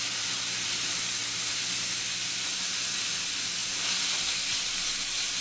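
Raw ground beef frying in hot oil in a cast-iron skillet, just added to the pan: a steady, loud sizzle.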